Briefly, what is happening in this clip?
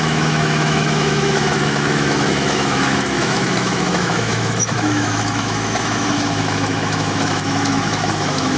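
Off-road 4x4's engine running, heard from inside its cabin.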